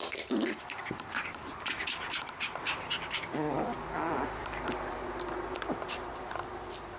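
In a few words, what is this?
dog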